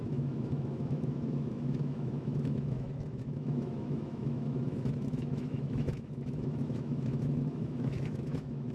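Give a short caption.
Kobelco SK75SR compact excavator's diesel engine running steadily.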